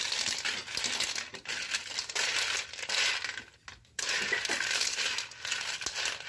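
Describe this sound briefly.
Telescope snail shells clattering against each other and the metal wok as they are stirred with a wooden spatula. It comes in long stretches.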